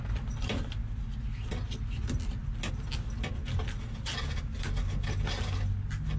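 Plastic wiring connectors on a car's fuel pump being unclipped and handled: scattered light clicks and rustles over a steady low hum.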